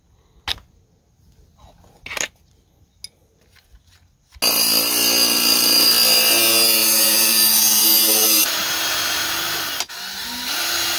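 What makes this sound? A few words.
drill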